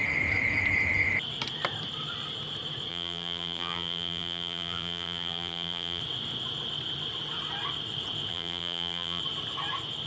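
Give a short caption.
Crickets chirping in a steady, unbroken high trill.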